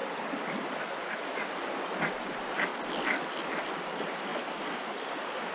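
Creek water running steadily with an even rushing hiss, and a few faint short clicks over it.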